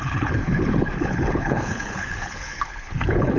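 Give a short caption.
Underwater sound of a camera moving through lake water.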